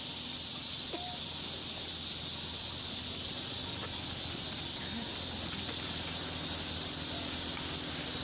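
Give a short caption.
Steady high-pitched insect drone with scattered small clicks and rustles.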